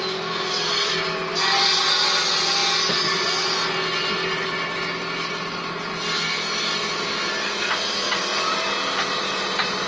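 Power tool working wood in a furniture workshop, running steadily with a constant hum; its noisier cutting sound swells about a second in and again from about six seconds in.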